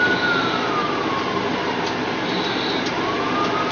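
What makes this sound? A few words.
siren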